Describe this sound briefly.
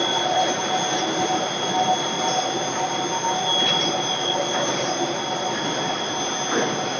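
Pasta extrusion machine running: a steady mechanical drone with a high, steady whine over it.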